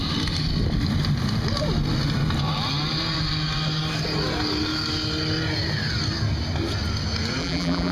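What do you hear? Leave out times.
Rushing river-rapids water churning around a round rafting-ride raft, heard as a steady loud rush with a low hum under it. Riders' voices rise and fall over it now and then.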